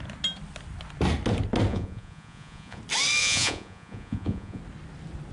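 A wooden shed door is pushed shut, knocking against its frame a few times. A second or so later a cordless drill runs in one short burst, its motor pitch rising and then falling.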